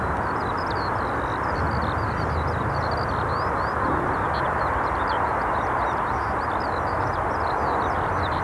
Contención Island Day 63 outer southwest - Walking to the sounds of Contención Island Day 63 Monday March 8th
The Drive Moor Place Woodlands Woodlands Avenue Westfield Grandstand Road
A lark sings
from an unseen perch
somewhere in the rough grass
The squall hits
a chocolate labrador comes to explore
Crows criss-cross the grassland below me
England, United Kingdom, 8 March, 10:47